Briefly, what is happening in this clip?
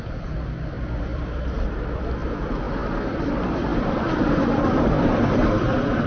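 Street traffic beside a roadway: a steady low rumble.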